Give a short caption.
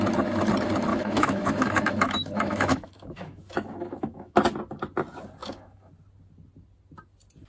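Electric household sewing machine stitching in three runs.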